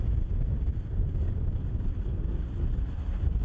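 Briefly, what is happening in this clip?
Kubota DC108X combine harvester's diesel engine running under harvesting load, a steady low rumble with wind buffeting the microphone.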